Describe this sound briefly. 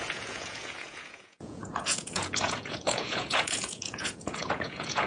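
Close-miked wet eating sounds of sauce-coated seafood: a dense, steady wet crackle and drip.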